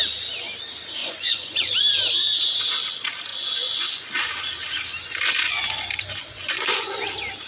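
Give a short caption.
Corn plants rustling and snapping as ears of corn are picked by hand, with birds chirping repeatedly in the background.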